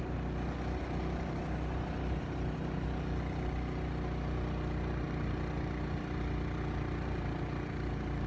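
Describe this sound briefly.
Small motorcycle engine running at a steady cruising speed while riding, with low wind rumble on the microphone.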